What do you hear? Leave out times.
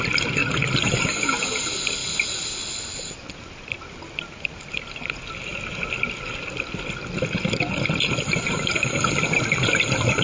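Scuba diver breathing through a regulator underwater: a hissing inhale alternates with a burst of bubbling on each exhale, about three slow breaths. Heard through the camera housing.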